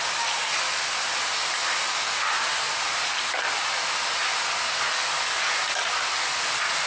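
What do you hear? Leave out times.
Boondi of gram-flour batter deep-frying in hot oil in a karahi: a steady sizzle peppered with sharp crackles and pops. A metal skimmer stirs through the oil.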